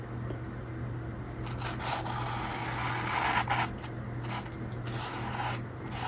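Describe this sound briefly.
Paintbrush scratching faintly across a canvas: a few short strokes.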